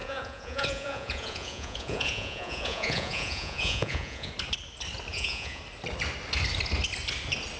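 Handball drill in play on a wooden indoor court: the ball bouncing, many short shoe squeaks on the floor, and players' voices calling out.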